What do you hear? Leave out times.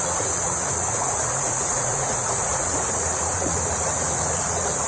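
A steady, high-pitched chorus of insects buzzing in the riverside trees.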